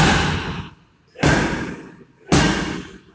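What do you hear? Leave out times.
Gloved strikes smacking into leather Muay Thai pads.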